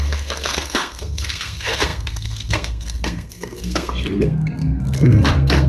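Taped plastic parcel wrapping crinkling and crackling in many short bursts as it is handled and slit open with a utility knife, over a low rumble that drops away in the middle and comes back near the end.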